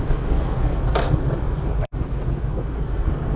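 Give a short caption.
A Daihatsu Atrai kei van's small 660cc turbocharged engine pulling at low speed, with tyres crunching over a rough gravel track, heard from inside the cab. There is a steady low rumble with a few short knocks and rattles from the bumps.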